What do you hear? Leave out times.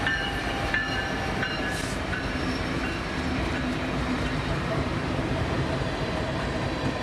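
A BNSF diesel-electric freight train approaches and passes: the lead locomotives' engines run.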